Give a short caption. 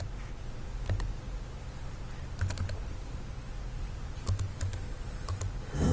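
Computer keyboard keys tapped in short scattered runs while numbers are typed.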